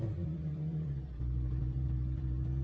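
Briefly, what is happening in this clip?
A vehicle engine starting and revving in short swoops.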